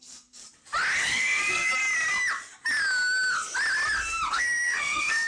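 A few faint clicks, then two girls screaming: a run of long, high-pitched shrieks with short breaks between them, as they are woken by a spray of water.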